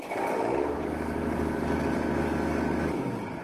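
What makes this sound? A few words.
tractor engine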